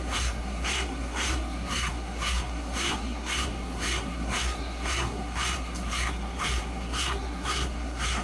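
Teknic ClearPath SDHP servo motor spinning a ball screw at 3600 rpm and more, shuttling the linear-rail carriage rapidly back and forth: a short whirring rasp with each stroke, about two a second, over a steady low hum.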